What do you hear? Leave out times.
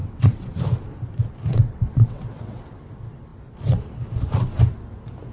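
Fingers poking and squeezing fluffy cloud slime in a plastic tub, giving a string of irregular soft crackles and squishes.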